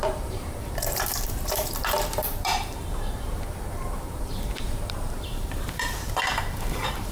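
A metal spoon scraping and clinking against a bowl and a plastic blender jar as wet peeled lychee flesh is scooped into the jar: a series of irregular clicks and soft knocks.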